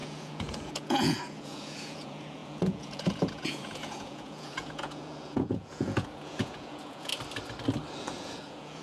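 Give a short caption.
Handling noises of thermostat wire being pulled off its spool.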